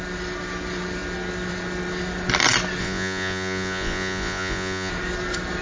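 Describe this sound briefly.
Steady hum of an electric fan.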